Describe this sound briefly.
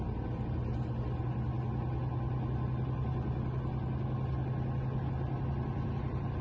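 Engine drone and road rumble heard from inside a moving vehicle, steady with a few held humming tones.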